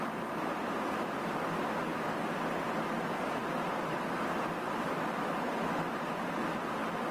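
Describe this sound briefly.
Steady rush of in-flight cabin noise inside a KC-135 tanker: airflow and engine noise blended into an even, unbroken roar with no distinct tones.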